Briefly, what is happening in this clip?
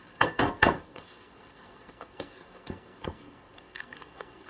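Close-miked eating sounds: a person chewing mouthfuls of rice eaten by hand, with irregular wet smacks and sharp clicks.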